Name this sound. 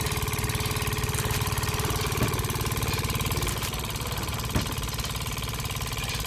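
engine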